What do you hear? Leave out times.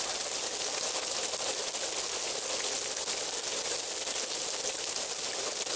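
Steady rain falling: an even, unbroken hiss of rain.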